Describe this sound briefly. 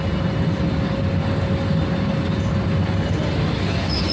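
Electric commuter train rolling through a station with a steady low rumble.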